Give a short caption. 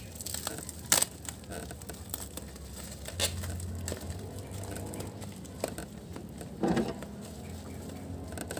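Packing tape being peeled and torn off a bubble-wrap parcel, with the plastic wrap crinkling and rustling under handling and scattered sharp clicks and snaps.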